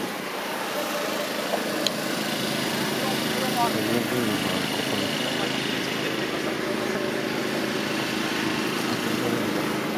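Race-circuit background: car engines running out on the track, steady throughout, with indistinct voices mixed in.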